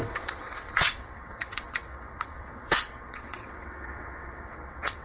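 Sharp metallic clicks of a WE TT-33 gas blowback airsoft pistol being reassembled, its slide and slide stop fitted back onto the frame. About four distinct clicks with a few fainter ticks between, the loudest about two and a half seconds in.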